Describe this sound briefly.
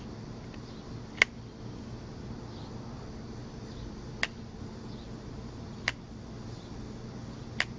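Blackie Collins Strut'N'Cut assisted-opening folding knife being worked open and shut by hand.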